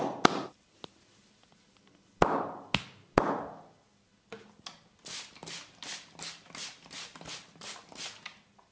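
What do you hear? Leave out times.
A masseur's hands striking the body in percussive massage strokes. There are a few sharp slaps.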